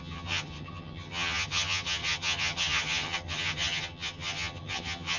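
Fine P400 sandpaper, rolled into a tube, rubbed back and forth inside the bore of a drum-brake wheel cylinder. It makes quick scratchy strokes, about three a second, getting louder about a second in. The rough bore is being polished smooth for new rubber cups.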